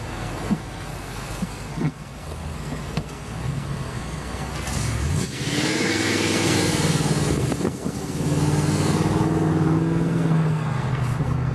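Car engine accelerating over road noise. About five and a half seconds in, the engine note gets louder and rises slightly in pitch, then holds steady under load.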